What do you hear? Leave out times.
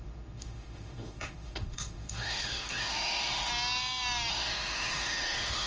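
A few sharp clicks.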